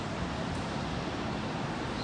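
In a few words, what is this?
station chime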